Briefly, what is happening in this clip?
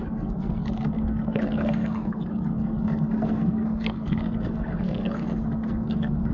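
Canoe paddling on calm lake water: the paddle dipping and water trickling and dripping, with a few light knocks.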